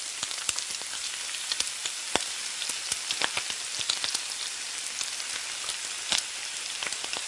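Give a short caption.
An egg frying in a pan: a steady, high sizzle with many sharp little crackles and pops.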